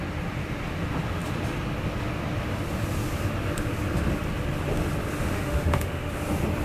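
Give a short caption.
Hamburg U-Bahn DT4 metro train running at steady speed, heard from inside the passenger car: a continuous rumble of wheels on rail with a steady, unchanging hum from the drive.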